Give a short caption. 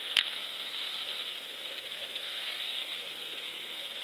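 GoFish underwater camera's own microphone.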